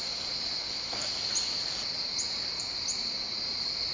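Outdoor insect chorus: a steady, high-pitched trill like crickets, with short high chirps repeating about every half second.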